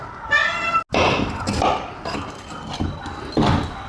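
Kitchen knife chopping chunks of a white root vegetable on a chopping board: several sharp, irregularly spaced chops, the loudest a little after a second in.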